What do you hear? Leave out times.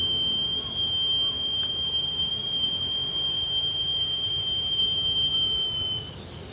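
Ishibue (Japanese stone flute) blown in long, steady high notes.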